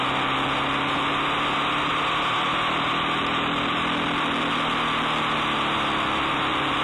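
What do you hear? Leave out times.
Motorcycle ridden at road speed, heard onboard: a loud, steady rush of wind noise over the microphone with the engine note underneath, its pitch rising and falling as the throttle opens and closes through the bends.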